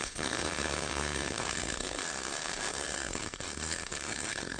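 Hard-wire (solid-wire, gas-shielded) MIG welding arc from an H&S Autoshot HSG130 110-volt welder laying a bead. The arc strikes with a few sharp crackles at the start, then runs as a steady, even crackling hiss.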